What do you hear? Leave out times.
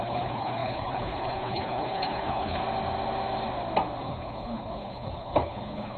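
Hard disk drive powering up.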